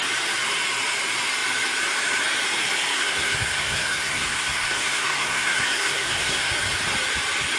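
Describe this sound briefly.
Hand-held hair dryer blowing steadily at close range as wet hair is blow-dried: a constant rushing hiss with a faint steady motor whine, and a few brief low rumbles.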